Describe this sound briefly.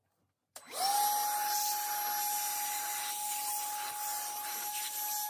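A run of clicks and knocks of metal hand tools being handled.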